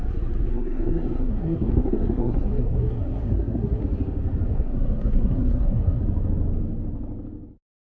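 Street ambience dominated by a steady low rumble, swelling slightly through the middle, that cuts off suddenly near the end.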